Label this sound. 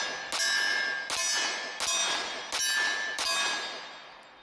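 pistol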